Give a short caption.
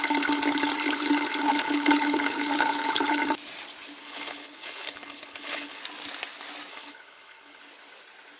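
Running water pouring and splashing steadily, with a few held tones under the hiss. It comes in sections that cut in and out abruptly.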